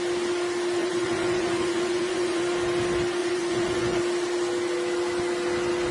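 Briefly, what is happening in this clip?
CNC mill end mill cutting a large metal part under flood coolant: a steady tone from the cutter over the hiss of the coolant spray.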